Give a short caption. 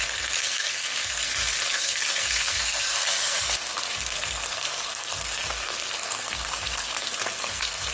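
Turmeric-coated fish frying in hot oil in an aluminium kadai: a steady sizzle, with the knocks and scrapes of a metal spatula turning the fish now and then.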